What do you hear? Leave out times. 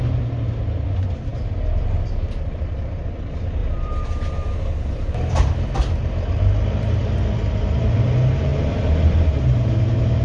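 Volvo B9TL double-decker bus's six-cylinder diesel engine heard from the upper deck while driving, worked hard: a deep hum that steps up and down through the gear changes, with a faint rising transmission whine.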